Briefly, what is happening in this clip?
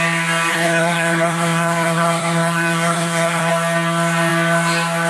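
Corded oscillating multi-tool running at a steady, constant-pitch buzz as it sands body filler on a sheet-metal panel.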